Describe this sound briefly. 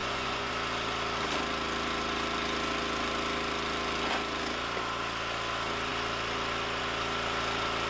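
Gas engine of a Wolfe Ridge hydraulic log splitter running steadily, its note shifting several times as the ram pushes logs through the splitting wedge.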